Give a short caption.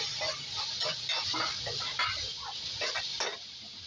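Food sizzling in a metal kadhai on a gas stove, with a metal spoon clinking and scraping against the pan as it is stirred.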